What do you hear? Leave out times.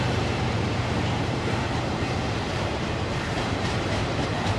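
Train rolling past: a steady rumble of steel wheels on rail.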